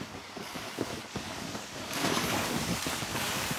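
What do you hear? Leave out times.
A plastic sled loaded with firewood logs dragged on a rope over snow, a continuous scraping hiss, with footsteps crunching in the snow.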